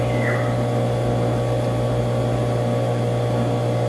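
Steady low electrical mains hum with a fainter buzz above it, unchanging throughout.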